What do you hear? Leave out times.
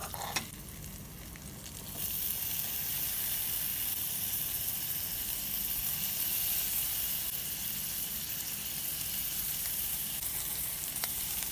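Tempering in a pan: oil heating with a faint hiss.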